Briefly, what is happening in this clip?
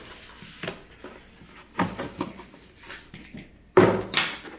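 Cardboard boxes being cut with scissors and handled: irregular snips, scrapes and rustles of cardboard on and off.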